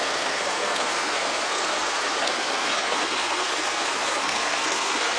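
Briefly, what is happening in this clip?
Shallow rocky stream running over mossy stones: a steady, even rush of water.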